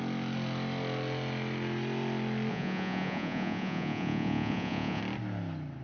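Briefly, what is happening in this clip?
Square-body Chevrolet pickup's engine running hard at high, steady revs under full load as it drags a truck-pull sled.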